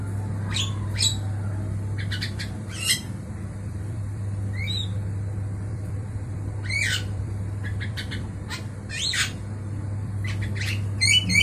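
Caged Javan myna giving scattered short squawks and whistled calls, some sliding in pitch, with a quick run of repeated notes near the end. A steady low hum runs underneath.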